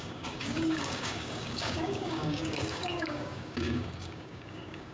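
Water poured from a plastic bottle into a blender jar of orange segments and sugar, splashing and trickling. A single sharp knock comes about four seconds in.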